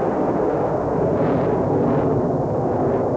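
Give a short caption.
Jet aircraft in flight.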